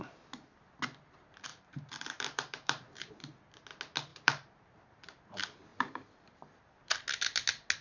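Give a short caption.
Quick runs of small sharp clicks and crackles in several spells as a glued joint between a 3D-printed resin dovetail and a timber block is bent apart by hand: the wood glue is letting go of the resin, while the resin itself does not crack.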